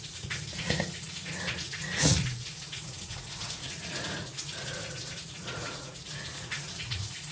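Water running, with small clicks and splashes and a louder knock about two seconds in. The sound starts abruptly and cuts off abruptly just before the end.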